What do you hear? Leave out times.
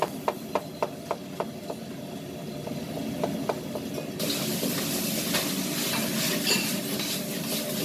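Gas wok burner rushing under stir-frying in a wok, with sizzling and the scrape of a metal spatula.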